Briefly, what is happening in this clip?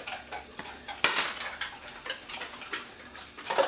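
Refrigerator door ice dispenser letting out ice cubes, worked by a Great Dane pushing the lever with its muzzle.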